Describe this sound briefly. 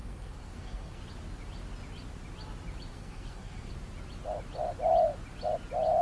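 Spotted dove cooing.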